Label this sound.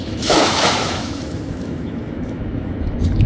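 water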